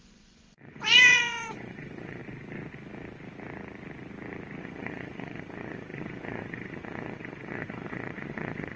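A cat gives one loud, short meow about half a second in, then purrs steadily.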